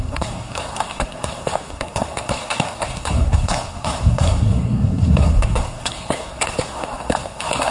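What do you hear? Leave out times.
Footsteps of a paintball player moving and running over grass, broken by scattered single sharp cracks, likely paintball markers firing, and low rumbling swells now and then.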